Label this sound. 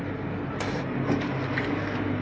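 packing machine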